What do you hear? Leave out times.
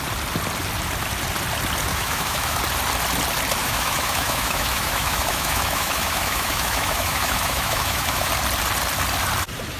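Heavy rain falling, with storm runoff rushing over the ground and along a concrete drainage channel: a steady hiss of rain and running water.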